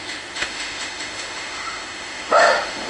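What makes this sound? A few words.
dog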